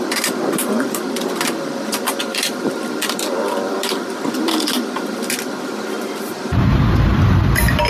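Light clicks and clatters of plastic paint cases and palettes being set down in a metal rolling cart's tray. About six and a half seconds in, louder handling noise close to the microphone.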